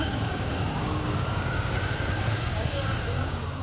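Busy street noise with an ambulance or police siren sounding faintly among crowd voices and traffic.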